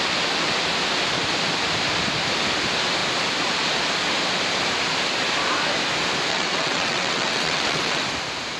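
Rain-swollen waterfall roaring down a hillside, a steady dense rush of falling water that fades out near the end.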